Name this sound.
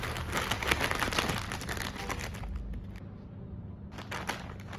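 crinkling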